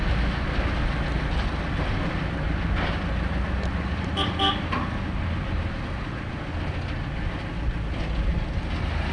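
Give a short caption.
Small narrow-gauge diesel locomotive engines running at low revs.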